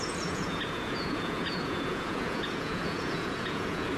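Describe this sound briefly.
Steady rushing of a forest stream, with birds singing over it.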